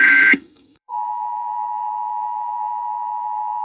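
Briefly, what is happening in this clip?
Emergency Alert System (EAS) relay of a required weekly test.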